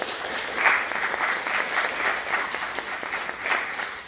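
Audience applauding: dense clapping that is strongest about a second in and thins out to a few last claps near the end.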